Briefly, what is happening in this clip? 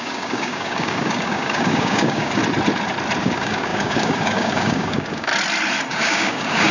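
A long-tail boat's large turbocharged inline engine running hard, its loudness swelling and dipping.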